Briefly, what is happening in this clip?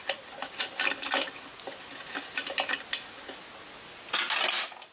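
Cast metal clutch cover being worked by hand onto a Puch Maxi moped engine's crankcase: a string of light metallic clicks, taps and scrapes.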